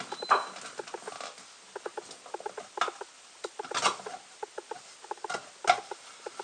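Plastic clicks and knocks from a countertop blender's jar and lid being handled: a run of small quick clicks, with four louder knocks spread through.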